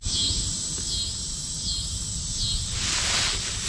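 Outdoor summer field ambience: insects keep up a steady high-pitched drone, with a short chirp repeating about every 0.7 s, over a low wind rumble on the microphone. A broader rush of noise comes in near the end.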